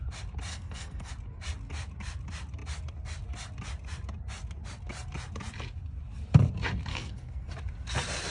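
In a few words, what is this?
drill brush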